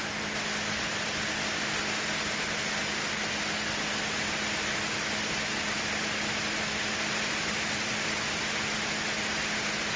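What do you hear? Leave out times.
Steady rush of airflow on an aircraft in flight, with a constant low hum beneath it.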